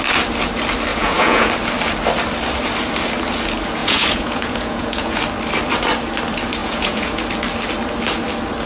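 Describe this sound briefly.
Plastic packaging being cut and pulled open with a utility knife: irregular crinkling and crackling, with several sharp clicks.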